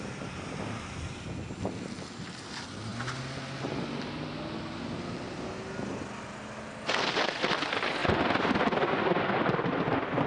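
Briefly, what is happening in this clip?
Thunder from a severe thunderstorm, heard from a moving vehicle.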